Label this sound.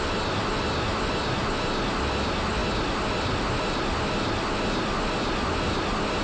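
noise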